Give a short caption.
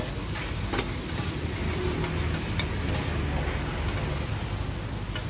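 Two metal spatulas scraping and clacking across a hot flat iron griddle, with frying sizzle.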